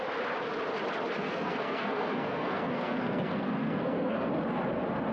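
Steady jet noise from a formation of three Panavia Tornados, each powered by two RB199 turbofans, flying past. Its pitch sinks slowly as the jets draw away.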